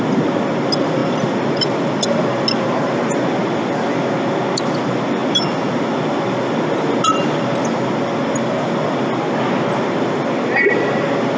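Metal tools and parts clinking against a truck wheel hub: several short, sharp clinks with a brief ring, scattered unevenly, the loudest near the end, over a steady shop hum.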